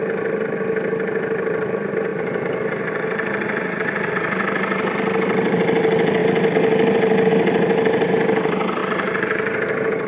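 Tohatsu 5 hp outboard motor running steadily at low throttle, pushing a small boat along. It grows a little louder about five seconds in and eases back near the end.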